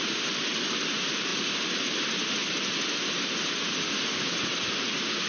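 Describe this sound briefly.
Steady outdoor ambience picked up by a wildlife webcam's microphone: an even hiss with no distinct events.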